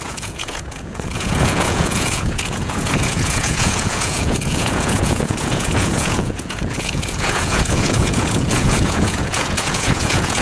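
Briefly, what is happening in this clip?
Nordica skis scraping and carving over packed snow on a downhill run, with wind rushing over the microphone.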